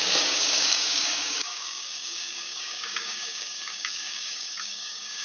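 Slices of dried tofu sizzling as they fry in hot oil in a pan. The sizzle is loud for the first second and a half, then drops suddenly to a softer hiss with a few light clicks.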